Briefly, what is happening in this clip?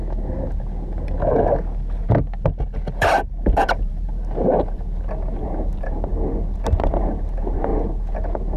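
Footsteps on dry dirt and the rustle of a suit while walking, over a steady low hum.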